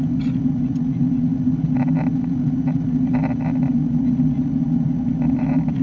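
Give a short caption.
Airbus A330-200 passenger cabin in flight: a steady low drone of engine and airflow noise carried through the fuselage, even and unbroken.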